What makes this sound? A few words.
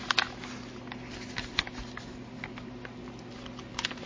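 plastic bag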